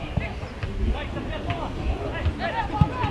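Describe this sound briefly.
Distant shouts and calls of football players and spectators across an open pitch, with a few dull thumps.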